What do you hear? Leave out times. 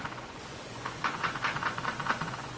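Plastic drinking straw jabbed repeatedly into powdered cayenne pepper in a plastic container, packing the powder into the straw.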